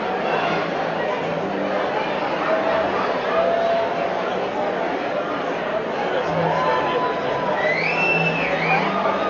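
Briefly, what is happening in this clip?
Crowd chatter in a concert hall between songs: many voices talking at once.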